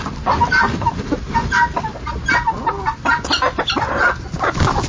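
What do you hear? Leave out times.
Flock of chickens clucking in many short repeated calls while pecking at scattered feed.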